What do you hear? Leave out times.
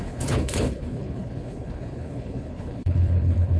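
Class 166 diesel multiple unit departing.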